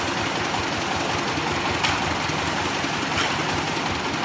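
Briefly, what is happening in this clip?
Engine of a truck concrete mixer pump running steadily.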